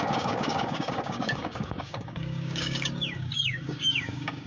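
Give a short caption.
Small F170 4 hp single-cylinder diesel engine running with a fast, even knock after hand-crank starting.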